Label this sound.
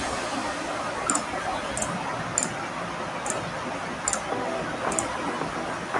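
computer mouse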